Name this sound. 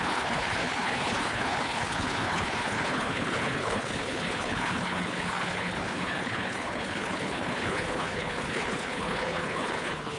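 rain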